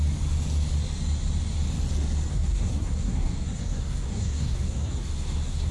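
Garden-hose foam gun spraying thick shampoo foam onto a car's paint: a steady hissing spray, with a steady low rumble underneath.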